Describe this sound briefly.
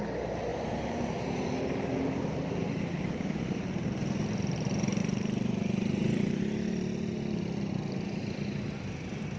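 Road traffic passing.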